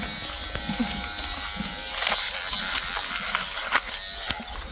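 Electric animal clippers running with a steady buzz as they shave the hair on a pony's neck, with a few short clicks from about two seconds in.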